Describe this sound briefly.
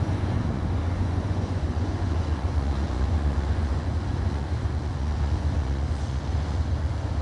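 Freight train with five diesel locomotives approaching and passing close by, over a steady low rumble.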